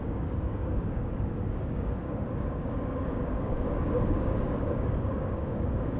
Tempelhof, Berlin - wind in fence
Berlin, Tempelhof airfield, metal fence, wind resonances
(SD702, AudioTechnica BP4025)
Deutschland, European Union, 18 November